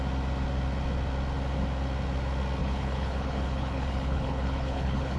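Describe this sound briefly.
Yanmar mini excavator's diesel engine running steadily while its hydraulic boom lifts a concrete block on a chain.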